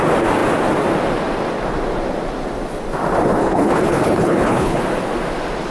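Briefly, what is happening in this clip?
Sea waves breaking on a sandy beach and washing up the shore.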